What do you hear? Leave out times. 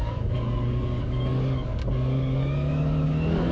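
Mitsubishi Lancer Evolution's turbocharged four-cylinder engine heard from inside the car, revving up through the gears several times and dropping back between shifts as it drives on a snowy road.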